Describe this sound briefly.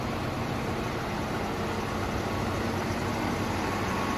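Scania R420's turbocharged diesel engine idling steadily.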